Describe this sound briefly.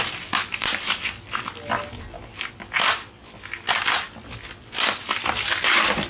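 Plastic wrapping and bubble wrap crinkling and being torn open by hand, in many irregular bursts.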